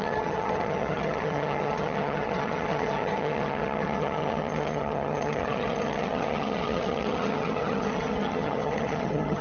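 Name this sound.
train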